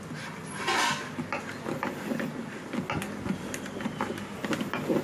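A PVC pipe fitting being screwed by hand into the plastic outlet of a 20-litre water bottle, its threads wrapped in thread-seal tape: irregular plastic clicks and scrapes, with a longer scrape about a second in.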